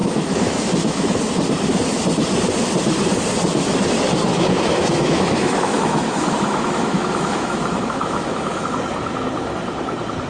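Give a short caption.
KTX high-speed train running past on the approach to a station.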